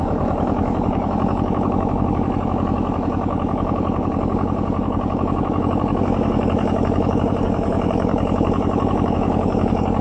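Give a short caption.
Single-cylinder petrol engine of a two-wheel walking tractor running while it pulls a tined cultivator through the soil.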